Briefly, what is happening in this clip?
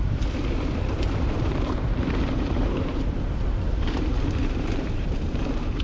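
Mountain bike descending a dirt trail. Wind rumbles on the camera microphone over the tyres rolling, with frequent short knocks and rattles as the bike hits bumps and roots.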